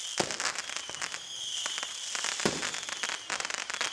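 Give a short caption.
Fireworks going off continuously.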